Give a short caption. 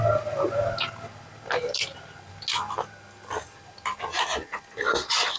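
Close-miked eating sounds.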